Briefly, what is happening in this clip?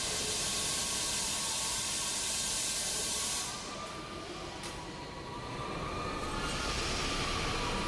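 Paris Métro MF77 train running into the station: a steady hum with a held tone and clicks of wheels over rail joints.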